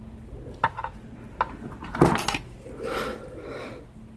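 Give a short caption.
Small metallic clicks and a brighter clink as a brass Euro lock cylinder and tools are handled.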